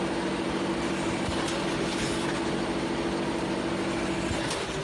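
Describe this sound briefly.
Vertical form-fill-seal snack packing machine with multihead weigher running.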